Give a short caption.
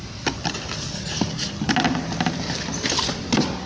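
Cardboard box being handled and its lid closed: a scattering of light knocks and scrapes.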